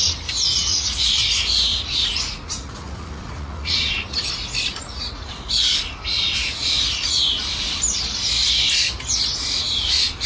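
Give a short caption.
House sparrows chirping: a dense, near-continuous run of short chirps from several birds.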